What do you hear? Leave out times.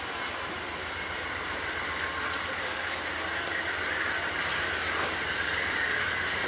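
Amtrak Amfleet passenger cars rolling slowly past.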